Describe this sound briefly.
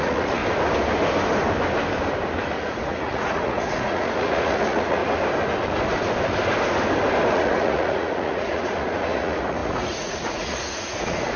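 CSX freight train's hopper cars rolling past at speed: a loud, steady rumble and clatter of steel wheels on the rails, with a few brief high-pitched wheel squeals.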